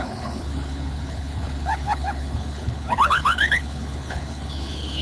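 Electric motors of a radio-controlled toy excavator humming low and steady while its arm digs. A run of quick rising chirps comes a little past two and a half seconds in, with one rising sweep near the start and a falling one near the end.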